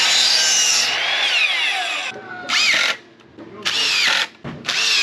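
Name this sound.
miter saw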